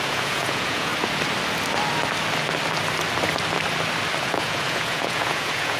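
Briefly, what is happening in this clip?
Light rain falling on forest leaves: a steady patter with frequent sharp, irregular drop ticks.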